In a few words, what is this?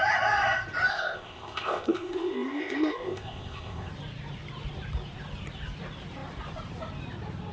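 rooster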